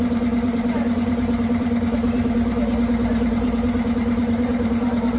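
Honda CB350 RS's air-cooled single-cylinder engine idling steadily.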